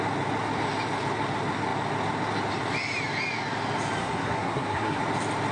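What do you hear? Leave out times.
KiHa 201 diesel railcar standing coupled to a 731 series electric train, its engine idling steadily, with a few light clicks.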